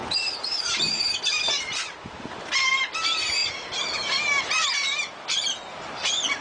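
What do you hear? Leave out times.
A flock of gulls calling over one another: many short, overlapping calls, almost without a break, with a few brief lulls.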